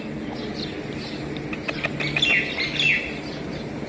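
Small birds chirping, with short repeated chirp notes and two louder falling calls in the middle.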